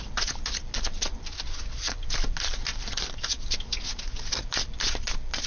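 A tarot deck shuffled by hand: a quick, irregular run of light card snaps and slaps.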